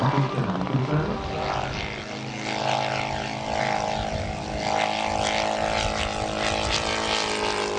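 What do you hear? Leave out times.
Two-cylinder four-stroke petrol engine (Valach VM 120 B2-4T) of a giant-scale Zlin XII RC model plane running steadily in flight with its propeller.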